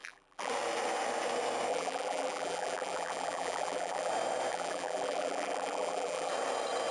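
Immersion blender switched on about half a second in, then running steadily as it purées cooked potato and squash soup in a metal pot.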